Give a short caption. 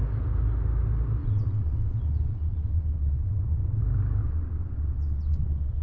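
Steady low rumble.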